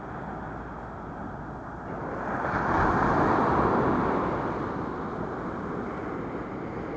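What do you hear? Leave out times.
Small ocean waves breaking and washing up a sandy beach.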